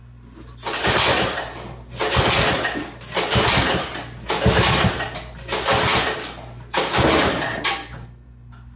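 Small engine of a 1968 Toro Snow Hound 20 snowblower being pull-started: six hard pulls on the recoil starter about a second apart, each one spinning the engine over briefly without it catching. It is choked at full throttle.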